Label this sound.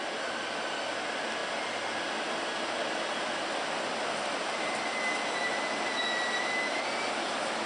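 train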